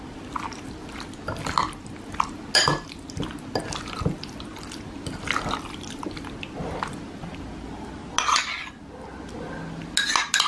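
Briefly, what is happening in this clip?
A metal spoon stirring thick yogurt-dill sauce into roasted zucchini in a glass bowl: wet squelching broken by sharp clinks of the spoon against the bowl.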